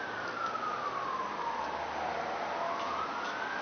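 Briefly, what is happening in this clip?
Emergency vehicle siren wailing.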